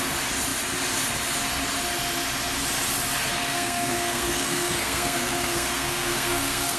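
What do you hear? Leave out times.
Gas heating torch flame hissing steadily as it heats a bent steel pipe to fair it straight, over a faint steady machinery hum.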